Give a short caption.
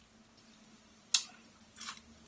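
Crispy Popeyes fried chicken being bitten and chewed close to the microphone.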